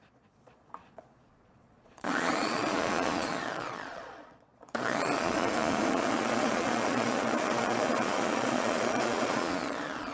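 Countertop blender mixing a liquid flan batter of milk, eggs and sugar, in two runs: a short burst of about two seconds that spins up and winds down, then a longer run of about five seconds that winds down near the end.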